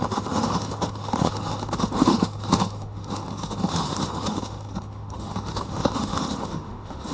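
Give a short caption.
Loose plastic Lego bricks clattering and scraping against each other and the plastic tote as hands rummage through them, a busy run of irregular clicks.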